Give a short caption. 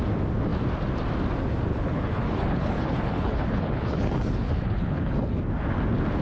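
Wind noise buffeting a helmet or action camera's microphone during a fast descent on a groomed ski run.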